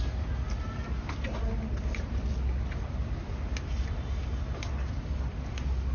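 Fresh leaves being plucked by hand from their stems: sparse crisp snaps about once a second, with leafy rustling, over a steady low hum.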